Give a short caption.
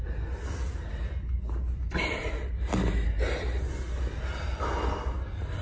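A person breathing hard after kettlebell lifting, with several heavy exhalations.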